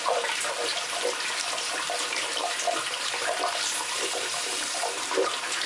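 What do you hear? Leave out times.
Kitchen tap running into a stainless steel sink, the stream splashing over hands as they rub and rinse something under it. There are a few brief thuds along the way.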